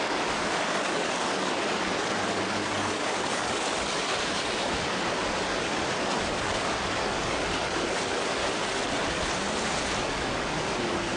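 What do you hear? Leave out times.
Rough surf and churning water breaking steadily, with wind gusting on the microphone.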